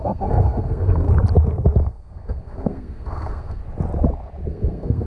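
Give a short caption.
Muffled underwater sound from a camera submerged inside a hinaki eel net: a dense run of irregular knocks and thumps over a low rumble, as eels move about and bump the net and the camera.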